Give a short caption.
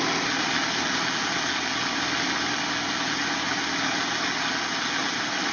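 Diesel engine of a Godwin Dri-Prime D150M dewatering pump running steadily at a constant speed while it pumps flood water.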